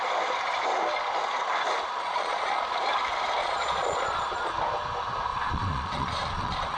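A train running, with a steady mechanical running noise. A lower rumble comes in about five seconds in.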